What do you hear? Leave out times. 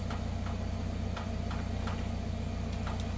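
Steady low mechanical hum with many quick ticks over it, like a motor running nearby.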